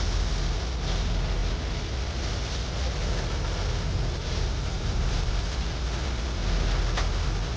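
Steady roar of a brazing torch flame heating copper refrigerant pipe, with one sharp click about six and a half seconds in.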